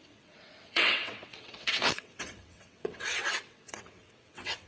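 Metal spoon scraping and knocking against a saucepan as caster sugar is folded into melted butter and condensed milk. A sharp knock about a second in is the loudest, followed by several shorter clinks and a gritty scrape.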